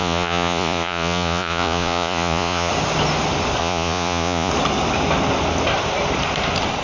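Wind blowing across the microphone outdoors, a steady rushing rumble with no clear events.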